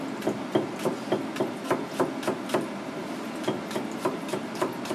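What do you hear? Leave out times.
Kitchen knife slicing green onion into thin rings.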